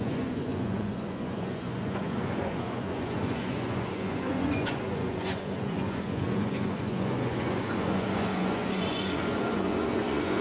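Road traffic with a vehicle engine running steadily, a low hum under a wash of street noise. Two sharp clicks come about four and a half and five and a half seconds in.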